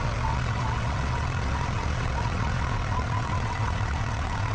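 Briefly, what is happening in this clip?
Mahindra Thar's 2.2-litre diesel and a Swaraj 735 XG tractor's diesel engine both running steadily under full load in a tug of war, their wheels spinning in loose dry dirt.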